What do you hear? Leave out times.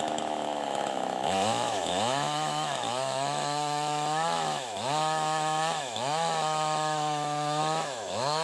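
Two-stroke petrol chainsaw ripping a jackfruit log lengthwise along the grain.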